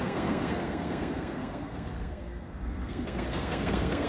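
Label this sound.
subway train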